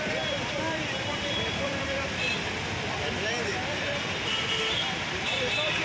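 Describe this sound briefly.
Steady roadside traffic noise with several people talking in the background.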